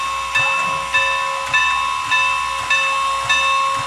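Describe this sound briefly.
Steam locomotive No. 475, a 4-8-0, working past with a passenger train, its exhaust beating steadily.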